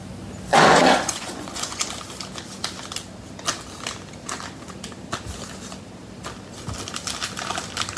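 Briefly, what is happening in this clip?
Shrink-wrapped cardboard trading-card mega box being torn open and its foil packs handled.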